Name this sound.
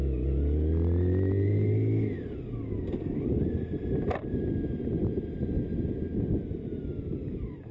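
motorcycle engine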